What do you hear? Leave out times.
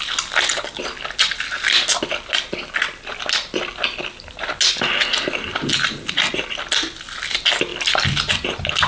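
A man biting and chewing smoked beef short rib meat, with many short, irregular mouth clicks and smacks.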